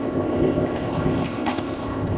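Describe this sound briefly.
Wind and choppy water around a fishing kayak.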